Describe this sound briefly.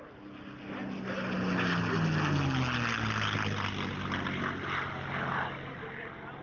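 P-51 Mustang's liquid-cooled V-12 engine and propeller in a low, fast flyby.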